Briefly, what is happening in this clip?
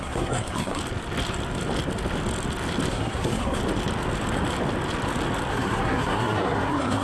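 Recumbent tricycle rolling over cobblestones: tyre rumble with the frame and mounted camera rattling and knocking.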